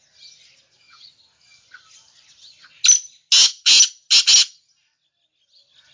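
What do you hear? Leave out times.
Caged male black francolin (Sindhi kala tetar) giving its harsh, grating call.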